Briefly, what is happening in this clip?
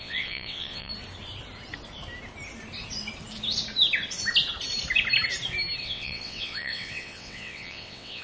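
Small songbirds chirping and singing in repeated bouts of quick, high notes over a faint steady background hiss.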